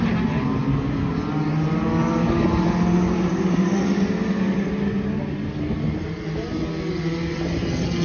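Junior Rods small hatchback racing cars' engines running hard as a pack laps the oval, several engine notes overlapping, rising and falling in pitch as the cars pass and lift off for the bends.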